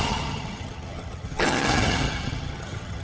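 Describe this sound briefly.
Badminton racket hits on a shuttlecock during a rally in an echoing hall.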